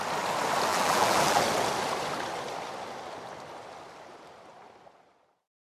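A rushing noise swell that builds for about a second and a half, then fades away over about four seconds and stops shortly before the end. It is a sound selected by gesture query and played back by the system.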